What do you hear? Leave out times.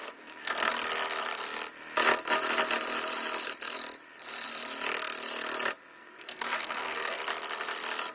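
Wood lathe turning a live-edge maple bowl, with a tool working the spinning wood.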